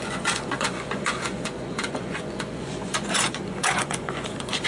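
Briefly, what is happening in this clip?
Scattered clicks, taps and light knocks of a NuWave infrared oven's plastic dome and wire cooking rack being handled and seated on the base.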